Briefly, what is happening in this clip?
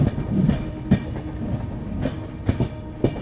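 Train wheels clattering over rail joints in irregular clacks.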